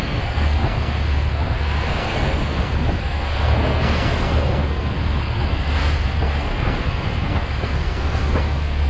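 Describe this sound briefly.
Steady roar of Niagara Falls' crashing water and spray, heard from close below the falls, with heavy wind buffeting the microphone and a strong low rumble.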